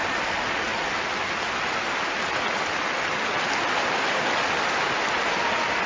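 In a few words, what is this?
crowd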